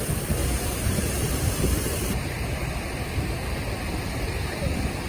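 Shallow stream running over rocks, a steady rushing noise with wind rumbling on the microphone; the hiss drops a little about two seconds in.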